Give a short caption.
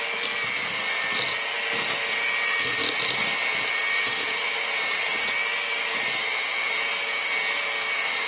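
Hamilton Beach electric hand mixer running at a steady speed, its metal beaters creaming butter, sugar and egg yolks in a stainless steel bowl: a constant motor whine with a few faint clicks.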